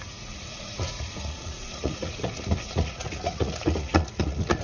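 A spatula stirs and scrapes a thick onion-tomato-yogurt masala in a stainless steel pot over a steady sizzle of frying oil. The masala is being fried down until the oil separates. The scraping strokes come quicker from about two seconds in.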